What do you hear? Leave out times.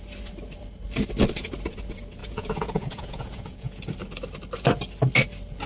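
Kitchen handling noises: irregular light taps, scratches and rustles.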